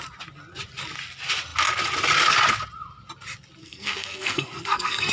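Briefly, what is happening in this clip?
Light metallic clinks and clatter of hand tools and metal parts under the car.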